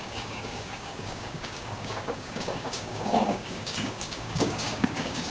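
Shih Tzu puppy whimpering in short calls, once at the start and again about halfway through, with scattered light clicks between.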